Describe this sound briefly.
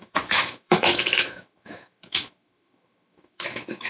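Round plastic fidget putty tin being opened by hand: sharp plastic clicks as the lid is worked off.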